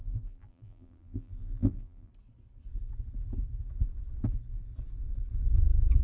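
Exercise bike being pedalled hard: a low rumble from the bike that builds and is loudest in the last second or so, with scattered knocks and clicks, the sharpest about one and a half seconds in.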